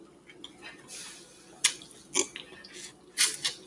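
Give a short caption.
Close-up mouth sounds of eating buttery corn on the cob.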